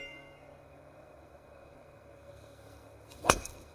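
A short bright chime rings at the start and fades within about half a second. About three and a half seconds in, a driver strikes a golf ball off the tee with one sharp hit.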